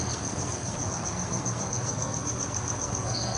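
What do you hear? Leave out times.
Crickets trilling in one continuous, evenly pulsed high trill.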